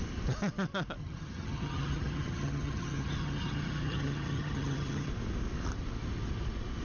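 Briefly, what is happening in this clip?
Steady riding noise on a liquid-cooled BMW R1200GS boxer twin at road speed: wind rushing over the rider's microphone mixed with the engine's drone.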